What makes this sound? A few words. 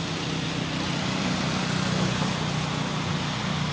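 motor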